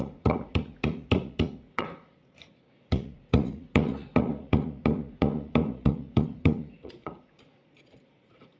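Stone pestle pounding ginger in a stone mortar (cobek): sharp stone-on-stone knocks, about four a second. There is a brief pause about two seconds in, then the pounding resumes and stops near the end. The ginger is being crushed before the spice paste is ground.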